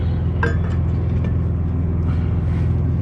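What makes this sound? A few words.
metal plate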